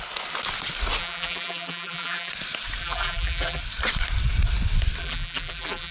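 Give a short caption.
Food frying and sizzling in camp cookware, with scattered clinks and scrapes of utensils against the pots and pan.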